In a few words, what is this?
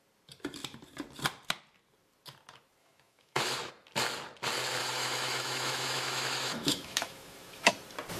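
food chopper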